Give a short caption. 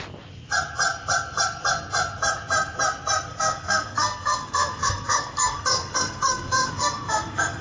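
A chicken video playing on a TV.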